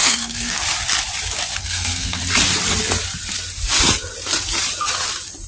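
Crunching and crackling of dry leaves and undergrowth being trodden or pushed through, with a louder crunch at the start and another about three and a half seconds in.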